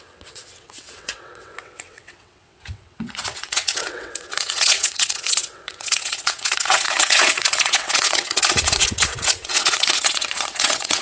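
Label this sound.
foil wrapper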